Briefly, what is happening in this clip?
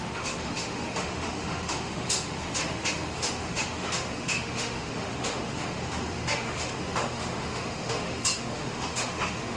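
Restaurant kitchen cooking: a steady roar of gas burners and extractor, with frequent irregular sharp clinks and scrapes of a metal ladle against steel karahi pans.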